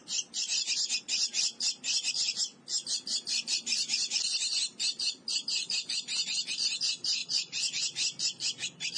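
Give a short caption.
Javan myna nestling begging.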